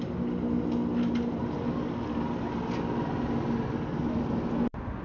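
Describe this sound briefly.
Street traffic noise with a motor vehicle's engine running steadily, and a few faint clicks.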